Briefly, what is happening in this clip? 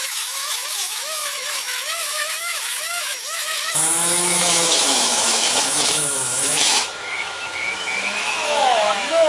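Corded electric string trimmer running while it cuts tall, thick weeds, its motor whine dipping and rising over and over as the line bogs in the growth and recovers.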